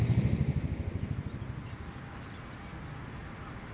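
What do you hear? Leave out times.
Tokaido Shinkansen bullet trains passing at speed.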